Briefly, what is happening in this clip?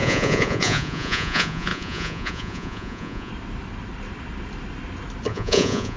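A few sharp clicks and knocks of metal handled at a bench vise.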